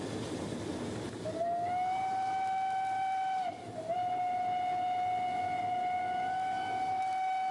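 SNCF 141 R steam locomotive's whistle blown twice from the cab: a steady blast of about two seconds, then after a short break a longer one of about four and a half seconds. The locomotive's running noise is heard before and under it.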